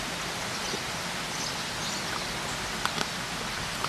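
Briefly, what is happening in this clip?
Steady rushing of river water, with small birds chirping.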